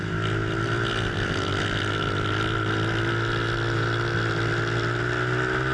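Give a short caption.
Vintage 200cc-class three-wheeler's small single-cylinder engine ticking over.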